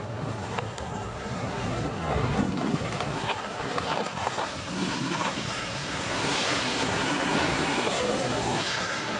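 A pickup truck drives past on the road, its tyre and engine noise swelling about two thirds of the way in and then easing, over a steady low rumble of wind and traffic.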